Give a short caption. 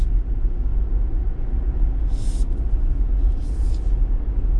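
Car driving slowly on a paved road: a steady low rumble of engine and tyre noise, with several short hisses along the way.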